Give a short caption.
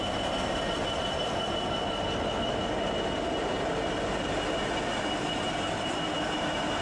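Pair of GB Railfreight Class 66 diesel-electric locomotives passing, their two-stroke V12 engines running, with a steady high-pitched wheel squeal on the curving track.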